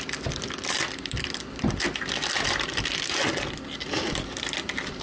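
Foil wrapper of a trading-card pack being torn open and crinkled in the hands, in irregular rustling bursts.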